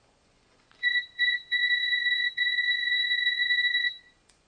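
Continuity beeper of a KAIWEETS HT208D clamp meter sounding as the test leads bridge a cable's conductor end to end: a few short broken beeps as contact is made, then a steady high beep lasting about two seconds that stops about four seconds in. The tone signals a closed circuit: the conductor is intact, reading near zero ohms.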